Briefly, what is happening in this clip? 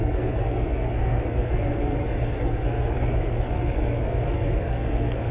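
N-scale model coal train running past on the layout: a steady rumble from the small wheels on the rails and the locomotive motor.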